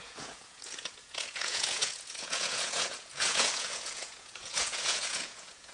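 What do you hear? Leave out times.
Bubble wrap being unwrapped by hand, faintly crinkling and rustling in repeated irregular bursts.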